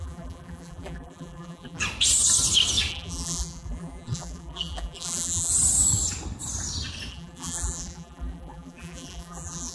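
Birds chirping in a few short, high-pitched bursts, the loudest about two seconds in and another run a few seconds later.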